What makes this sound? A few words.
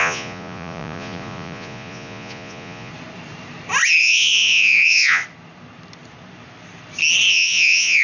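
baby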